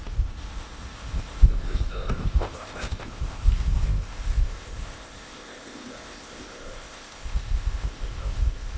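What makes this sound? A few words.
rumble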